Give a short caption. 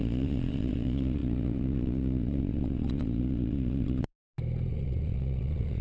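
A sportbike engine idling steadily close by, with faint voices at times.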